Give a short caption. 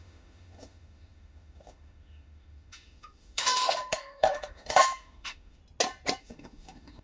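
Metal camping pot, lid and mugs knocked together as they are handled and stacked.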